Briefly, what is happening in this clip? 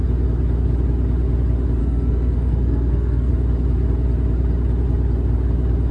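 A Tokyu city bus's engine running with a steady low rumble that holds the same pitch and loudness throughout.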